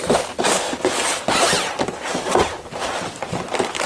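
A cardboard snack-cake box being handled and opened by hand: irregular scraping, tapping and rustling of cardboard, with one sharp snap about two and a half seconds in.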